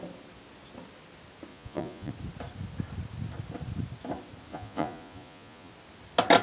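Small metal clicks and knocks of a steering rod and its eye end being handled and fitted onto an electric linear actuator, with a louder ringing metallic clink about six seconds in.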